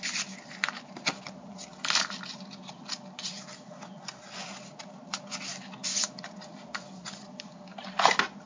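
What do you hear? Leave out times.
Handling noise from a stack of glossy photo cards and a plastic CD jewel case: rustling, sliding and light tapping, with scattered sharp plastic clicks.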